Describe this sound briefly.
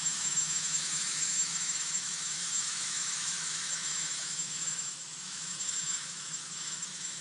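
Marine One, a Sikorsky VH-3D helicopter, running on the ground with its twin turbine engines turning over steadily, a continuous rushing noise with a steady high whine.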